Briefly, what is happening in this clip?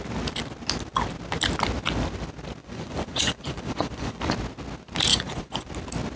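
A mouth chewing a wad of Hubba Bubba bubble gum: wet smacking and clicking.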